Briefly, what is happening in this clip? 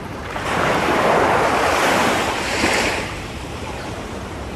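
Small waves lapping and washing onto a sandy beach along a calm bay, coming in as irregular surges.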